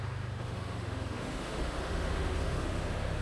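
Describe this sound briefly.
Honda scooter's single-cylinder engine running at low road speed, with engine speed easing up and down, over road and wind noise.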